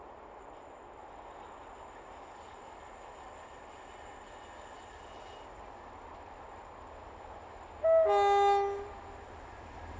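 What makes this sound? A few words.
diesel train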